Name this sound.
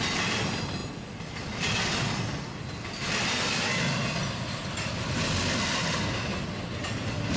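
freight train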